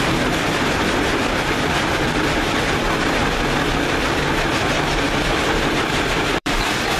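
Steady rumble and rattle of a moving passenger train heard from an open car: wheels running on the rails and the cars jostling along. The sound cuts out for an instant near the end.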